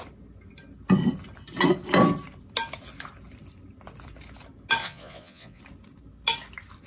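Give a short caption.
Kitchen bowls and a spoon clinking as chopped capsicum and onion are tipped from a small bowl into a bowl of yoghurt-marinated paneer. There are a handful of sharp, separate clinks.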